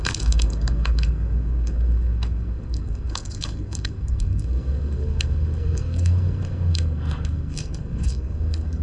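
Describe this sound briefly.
Eurasian tree sparrows pecking seed from plastic feeding trays: irregular sharp ticks of beaks striking the tray and cracking seeds, over a low rumble.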